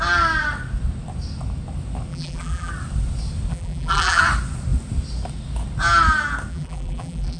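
A bird calling four times, about two seconds apart: short harsh calls that fall slightly in pitch, the third the loudest, over a steady low rumble.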